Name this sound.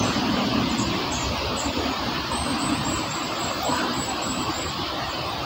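bird chirps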